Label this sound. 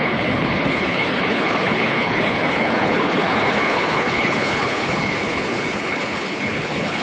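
jet engine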